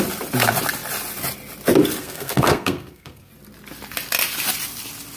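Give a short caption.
Protective plastic film being peeled off a new refrigerator's shelves and crumpled in the hand, crackling in long stretches.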